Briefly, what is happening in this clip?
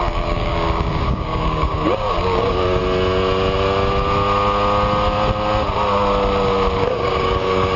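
A 1984 Yamaha RZ350's two-stroke parallel-twin engine and exhaust on the move, heard close to the exhaust silencer.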